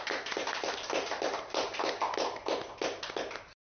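Two people clapping their hands, a quick uneven run of claps that stops abruptly near the end.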